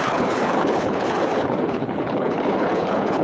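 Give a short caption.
Steady wind noise buffeting the microphone aboard a moving ferry, over the boat's rushing engine and water noise.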